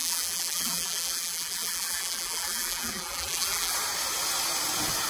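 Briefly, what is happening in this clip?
Steam locomotive at a standstill, hissing steam steadily.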